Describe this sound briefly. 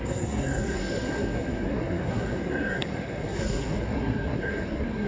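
Intermodal container wagons of a long freight train rolling past at steady speed, with a continuous rumble of wheels on rail and a thin steady whine.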